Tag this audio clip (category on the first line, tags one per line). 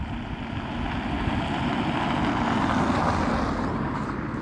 Sound effects > Vehicles
passing-by
moderate-speed
car
wet-road
asphalt-road
studded-tires